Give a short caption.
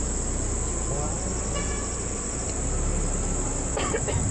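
Steady high-pitched drone of a chorus of insects in the forest at dusk.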